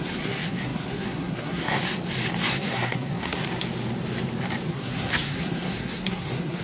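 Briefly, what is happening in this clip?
A cloth rubbing over the plastic shell of an optical wheel mouse, drying it after cleaning with isopropyl alcohol: faint, irregular scratchy swishes of wiping strokes.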